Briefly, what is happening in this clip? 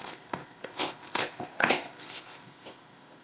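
Cellophane shrink-wrap being slit and torn off a cardboard trading-card box, with handling of the box.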